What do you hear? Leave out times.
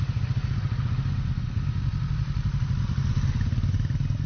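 Motorcycle engine running with a steady low rumble while stopped.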